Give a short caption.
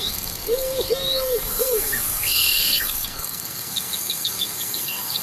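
Forest bird and insect ambience.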